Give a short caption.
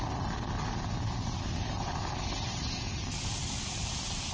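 Firefly Alpha rocket's first-stage engines rumbling during ascent, the low rumble slowly fading as the rocket climbs away.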